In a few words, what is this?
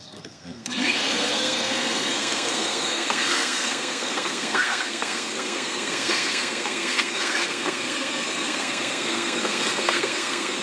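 vacuum cleaner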